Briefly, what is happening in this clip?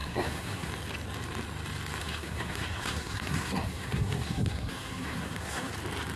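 Ferrocerium (ferro) rod struck again and again over dry wood shavings, a quick series of sharp scrapes that throw sparks to light the tinder.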